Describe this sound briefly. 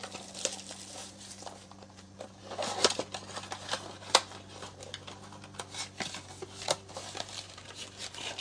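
Plastic wrap being torn and peeled off a cardboard trading-card blaster box.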